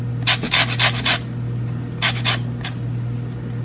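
Orange peel being zested on a flat metal hand grater: quick rasping strokes, about six in a first run and a few more after a short pause, over a steady low hum.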